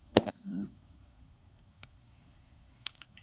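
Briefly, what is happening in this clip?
Small clicks and knocks of wooden toy trains being handled.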